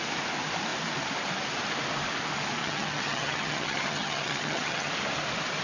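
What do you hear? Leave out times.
Steady rush of a shallow mountain creek running over rocks and small cascades.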